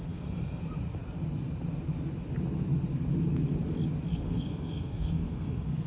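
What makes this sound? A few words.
jet aircraft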